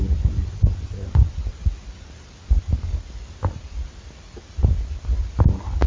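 Irregular low thumps and light taps of fingers tapping and handling a phone near its microphone, with two sharper knocks, one about half a second in and one near the end.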